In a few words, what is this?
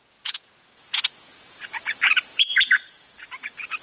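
songbird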